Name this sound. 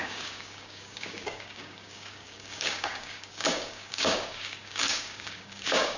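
knife chopping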